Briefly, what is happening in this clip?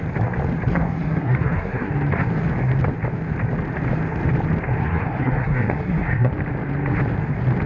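Jet ski engine running steadily at cruising speed, mixed with rushing water, wind on the microphone and irregular short knocks of the hull over the chop.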